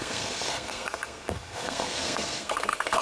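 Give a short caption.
Wire-mesh hamster cage being handled and rummaged through.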